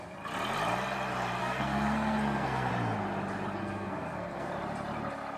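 GMC CCKW 353 truck's straight-six petrol engine revving as the truck pulls through mud: the pitch rises for about two seconds, falls back, then holds steady under load.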